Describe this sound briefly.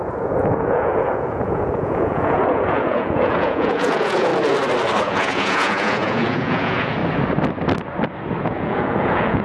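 Eurofighter Typhoon's twin EJ200 turbofan engines, very loud as the jet flies past.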